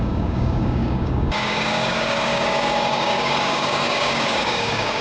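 Car sounds: a deep road rumble heard from inside the cabin. About one and a half seconds in, it changes abruptly to a car engine running outside, with steady tones that drop slightly in pitch near the end. The sound stops abruptly just before the end.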